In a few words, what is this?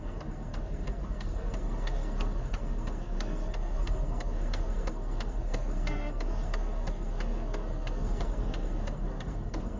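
turn signal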